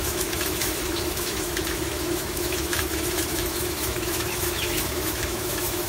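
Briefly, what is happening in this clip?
Rain pattering softly, with scattered drops ticking, over a steady low hum.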